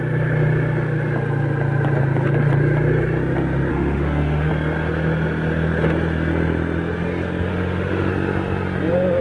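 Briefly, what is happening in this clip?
Old Yamaha Vega four-stroke single-cylinder underbone motorcycle running along at steady cruising speed, heard from the rider's seat.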